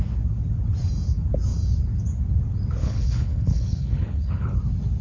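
Open-air ambience: a steady low rumble of wind on the microphone, with faint short bird chirps now and then and a constant high-pitched hiss.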